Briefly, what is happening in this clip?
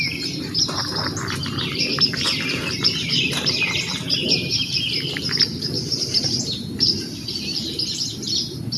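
Several songbirds chirping and trilling at once, over a steady low background rumble.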